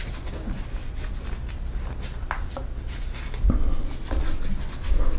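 Soft rustling of a strip of paper being rolled tightly between fingertips, with a few light ticks, growing louder in the second half.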